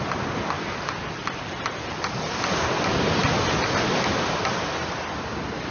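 Small waves washing up on the beach, the surf swelling about two and a half seconds in. A faint, regular ticking sounds about two or three times a second beneath it.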